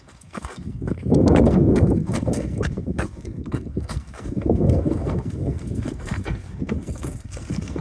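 Gusty wind buffeting the microphone, swelling strongly about one and a half seconds in and again near five seconds, with scattered small clicks and knocks over it.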